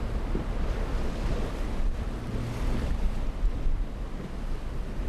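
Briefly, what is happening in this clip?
Strong wind buffeting the microphone over the rush of breaking surf, a steady heavy low rumble with no clear engine note.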